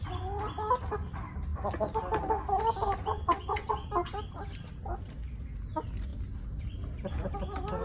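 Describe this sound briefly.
Backyard chickens, hens and roosters, clucking in repeated bursts as they feed.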